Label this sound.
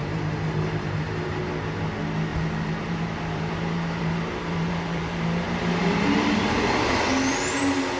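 tractor engine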